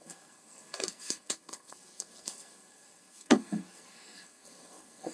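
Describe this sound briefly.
Small clicks and knocks of objects being handled and set down on a hard workbench, scattered irregularly.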